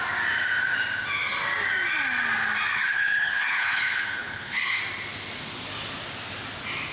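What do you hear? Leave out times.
Bird-like whistled calls repeating.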